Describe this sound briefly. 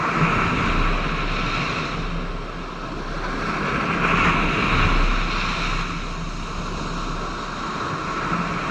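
Waves washing on a beach, with wind buffeting the microphone.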